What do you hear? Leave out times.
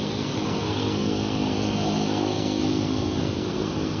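Road traffic of motor scooters running and idling close by.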